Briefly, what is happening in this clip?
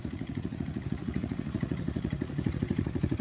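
Kymco motorcycle engine running through a homemade muffler made from a can, with a steady, evenly pulsing exhaust note.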